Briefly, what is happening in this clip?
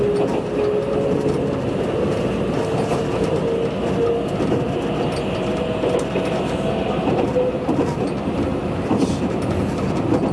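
Steady running noise heard from inside a car of a Tobu 100 series Spacia limited-express train as it travels.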